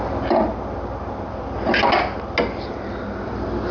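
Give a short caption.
Metal hand tools clinking and clanking against metal in a few separate bursts.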